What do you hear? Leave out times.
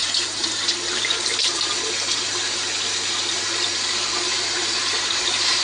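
Water running steadily from a tap into a sink, starting abruptly.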